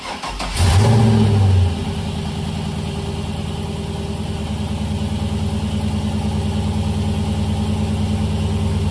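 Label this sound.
car engine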